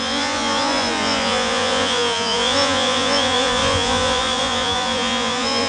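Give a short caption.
DJI Phantom 3 Standard quadcopter in flight on carbon fiber propellers: a steady, multi-pitched motor and prop whine.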